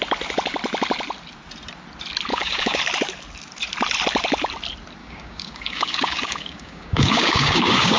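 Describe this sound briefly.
A Whopper Plopper topwater lure is retrieved across the water in about four short pulls, and each pull brings a rapid run of plopping ticks from its spinning tail.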